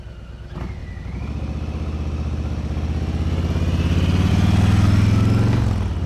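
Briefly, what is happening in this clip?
Harley-Davidson V-twin motorcycle riding by.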